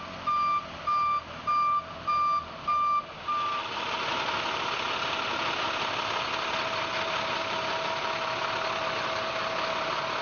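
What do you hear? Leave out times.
Single-axle dump truck's diesel engine running as it maneuvers.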